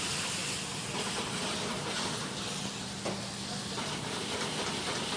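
Plum wine sizzling in a hot pan, a steady hiss of liquid boiling hard as the glaze starts.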